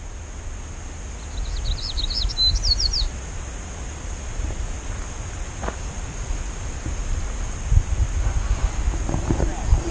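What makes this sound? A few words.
bird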